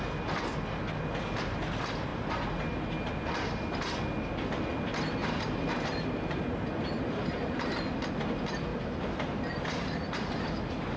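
Long freight train of covered hopper wagons rolling past, its wheels clicking over rail joints in an uneven stream of clacks over a steady rumble. A faint steady high whine runs through roughly the first half.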